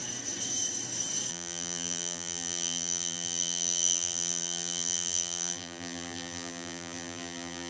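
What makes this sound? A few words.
sander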